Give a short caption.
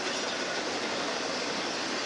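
Double-stack container well cars of a freight train rolling past close by: the steady, loud noise of steel wheels running on the rails.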